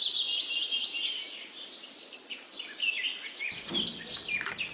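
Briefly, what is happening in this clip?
Small birds chirping and twittering.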